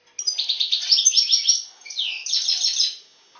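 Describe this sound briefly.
European goldfinch singing.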